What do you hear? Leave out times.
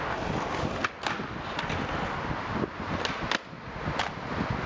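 Skateboard wheels rolling on rough asphalt, broken again and again by sharp clacks of the tail popping and the board smacking down, and by the deck scraping along a concrete ledge during boardslides.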